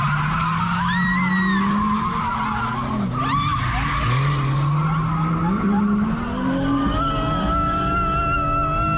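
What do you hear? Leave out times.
Drift car's engine revving up and down through repeated slides, with the tyres squealing steadily, heard from inside the cabin.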